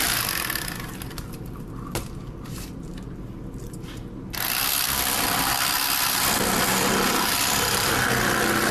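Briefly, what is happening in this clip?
Cordless Rapala electric fillet knife running.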